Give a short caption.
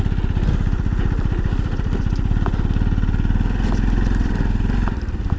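Bajaj Pulsar NS200's single-cylinder engine running steadily as the motorcycle is ridden over a loose sandy, stony track. A few sharp clicks are heard along the way.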